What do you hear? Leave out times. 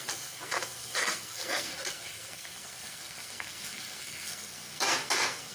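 Steel spoon stirring and scraping a thick onion-tomato masala in a metal kadhai while it sizzles over the heat.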